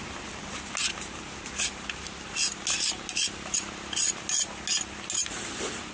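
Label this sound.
pouring water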